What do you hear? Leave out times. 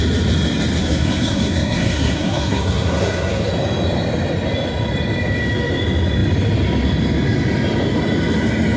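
Long freight train of tank cars, boxcars and autoracks rolling past, wheels rumbling and clattering on the rails, with a steady high-pitched squeal of steel wheels against the rail throughout.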